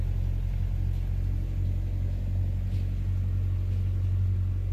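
Vehicle engine running with a steady low rumble, heard from inside the vehicle's cabin while it drives.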